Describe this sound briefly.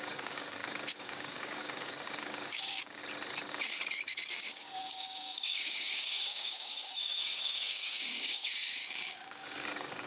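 Metalworking lathe motor running with a steady hum while a needle file is held against the spinning workpiece.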